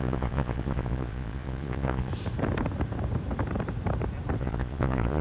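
Wind buffeting the microphone with a constant low rumble of a moving motorbike and road traffic.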